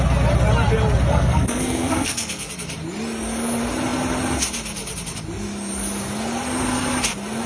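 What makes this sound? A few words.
car engine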